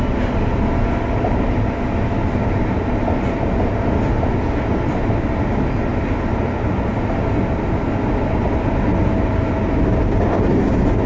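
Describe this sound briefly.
JR Hokkaido 733 series 3000 subseries electric train running between stations, heard from inside motor car MoHa 733-3109.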